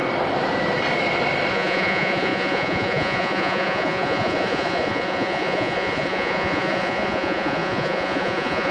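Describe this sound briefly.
Boeing 777-200LR's twin GE90 turbofan engines running as the jetliner rolls out along the runway just after touchdown.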